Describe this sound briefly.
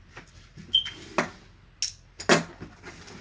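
Cardboard shipping box handled and its taped flaps pried open by hand: irregular knocks, scrapes and rustles of cardboard.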